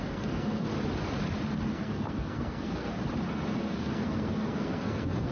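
Ocean surf washing and breaking against shoreline rocks, with wind buffeting the microphone.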